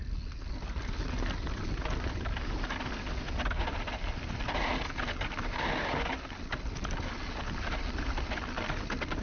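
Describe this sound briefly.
Mountain bike descending a loose, rocky dirt trail: tyres crunching over gravel and dirt with frequent sharp clicks and rattles from the bike, over a low wind rumble on the microphone.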